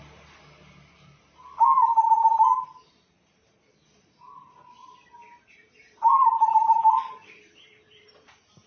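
Zebra dove (perkutut) of a local crossbred line singing: two phrases of quick, rolling cooing notes about four seconds apart, with a short faint note between them.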